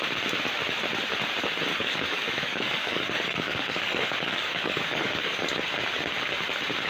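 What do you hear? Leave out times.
Steady rain falling, made up of many separate drop hits close by.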